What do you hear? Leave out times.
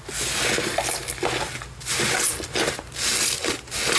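Hands pressing, pulling and squishing a thick, air-filled grey slime, giving dense, irregular crackling and popping clicks.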